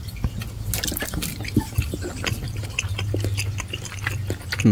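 Soft chewing and small mouth clicks of someone eating a spoonful of cookies and cream ice cream, over a faint low hum. Near the end comes one short, louder sound that falls in pitch.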